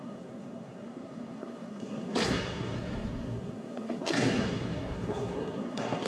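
Baseball bat hitting pitched balls three times, about two seconds apart, each a sharp crack with a short ringing tail, over a low steady hum.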